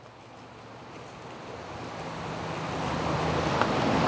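A rushing noise that grows gradually louder, with a faint low hum joining about halfway through.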